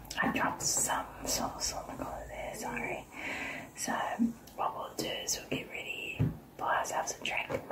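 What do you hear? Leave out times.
A woman whispering close to a microphone, her words soft with sharp hissing consonants.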